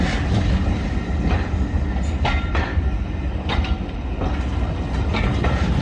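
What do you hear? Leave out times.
Train running on the track: a heavy rumble with wheels clicking and knocking over the rail joints.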